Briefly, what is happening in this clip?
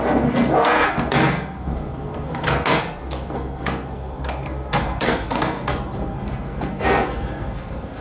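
Handling noises: a soft fabric bag rummaged and a plastic Guess Who game board taken out and set down on a wooden table, with scattered knocks and clatters.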